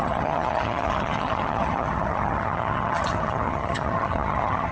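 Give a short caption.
Steady vehicle noise heard from inside a parked car, an even hiss and hum with no break.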